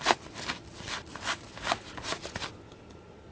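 Pro Set football trading cards being flipped through by hand, one card after another, each card giving a short cardboard flick, about three a second, stopping about two and a half seconds in.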